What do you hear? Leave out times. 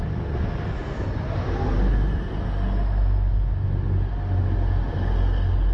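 Class 180 Adelante diesel multiple unit passing close.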